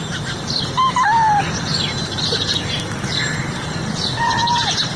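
A kitten meowing: two short high mews close together about a second in, then one longer, arching meow near the end. Faint high chirping runs in the background.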